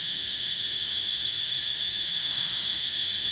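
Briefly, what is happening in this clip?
Steady, high-pitched chorus of insects in the forest, even and unbroken.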